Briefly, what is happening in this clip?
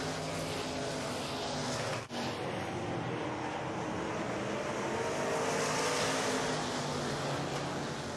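A pack of dirt-track modified race cars running at speed around a dirt oval, several engines overlapping and rising and falling in pitch as the cars pass.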